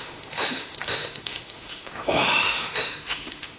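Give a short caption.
Noodles being eaten from a plate, slurped and chewed, with several sharp clicks of chopsticks against the plate.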